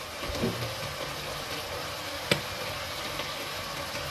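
Julienned vegetables sizzling steadily as they sauté in a frying pan, with one sharp click about two and a half seconds in.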